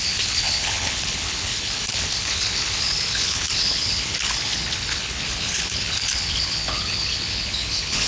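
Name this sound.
eggshell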